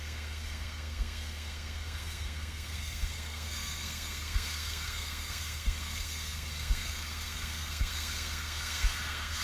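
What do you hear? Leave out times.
Motorboat running across open water, with steady wind rumble on the microphone and water rushing past the hull.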